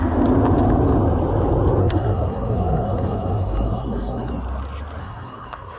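Steady high-pitched insect drone over a rushing noise that swells about half a second in and then fades away, with a couple of sharp clicks.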